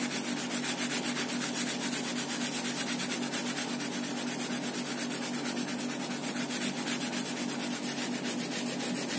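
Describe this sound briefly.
Oil pastels rubbed back and forth across paper, a continuous run of quick rubbing strokes, over a steady low hum.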